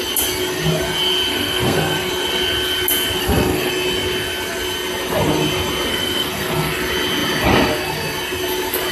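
CNC router running: a steady machine hum with a high whine, sharp clicks about a half, three and eight and a half seconds in, and short swells of noise about three and a half, five and a half and seven and a half seconds in as the gantry and spindle head move over the panel.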